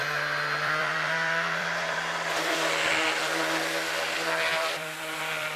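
Cordless DeWalt random orbit sander running steadily with 220-grit paper, sanding along the edges of a stack of wooden shiplap strips: a constant motor hum under a sanding hiss, a little quieter near the end.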